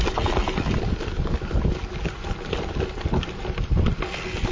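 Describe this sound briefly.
Cervélo Áspero gravel bike on Panaracer GravelKing X1 40 mm tyres rolling over a leaf-littered dirt forest trail: steady tyre crunch and rumble over leaves, twigs and roots, with frequent small knocks and rattles as the bike hits bumps.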